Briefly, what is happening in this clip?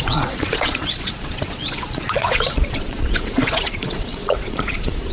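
Wooden paddle dipping and pulling through calm water beside an inflatable rubber boat: small splashes, with drips and trickles running off the blade between strokes.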